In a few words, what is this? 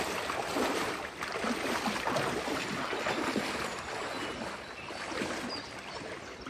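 wading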